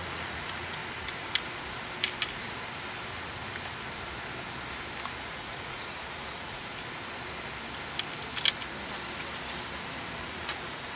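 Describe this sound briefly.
Insect chorus calling steadily: a continuous high buzz with a rapid pulsing trill above it, with a few scattered sharp clicks.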